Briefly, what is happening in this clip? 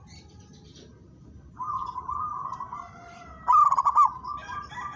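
Zebra dove singing steadily.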